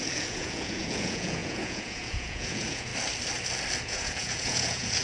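Water from a garden hose spray nozzle hissing steadily as it rinses down the hull of an aluminum fishing boat, with spray spattering on the metal.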